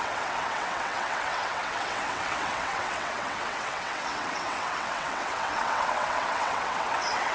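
Steady outdoor background noise with a few faint, short, high bird chirps.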